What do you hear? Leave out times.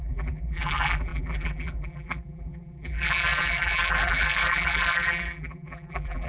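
Hands rubbing and scraping against a hard plastic toy with gear-shaped wheels.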